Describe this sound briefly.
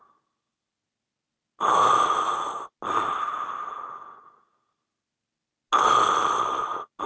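A person snoring in deep sleep.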